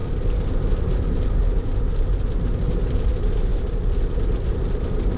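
Steady road noise inside a Tesla Model 3's cabin at about 45 mph on a rain-soaked highway: a low rumble with tyres hissing through water on the pavement.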